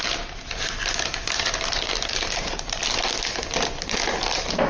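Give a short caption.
Kitchen food-preparation sounds.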